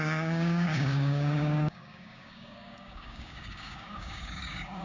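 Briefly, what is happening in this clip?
Rally car engine at full throttle coming up the stage.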